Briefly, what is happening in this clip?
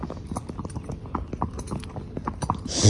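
Horses' hooves clip-clopping on an asphalt road in an irregular patter.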